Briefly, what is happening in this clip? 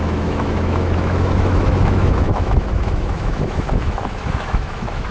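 SUV driving slowly on a wet road: a low engine hum under the hiss of tyres on wet asphalt, with wind rushing over the microphone at the open window.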